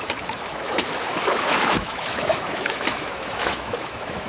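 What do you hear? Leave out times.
Wind blowing across the microphone on a boat.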